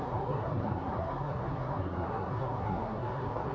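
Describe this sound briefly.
Steady road noise inside the cabin of a Tesla Model 3 cruising at about 65 mph: a constant tyre and wind rush with no engine note and no changes.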